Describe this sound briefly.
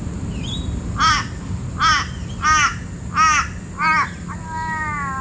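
A crow calling off-camera.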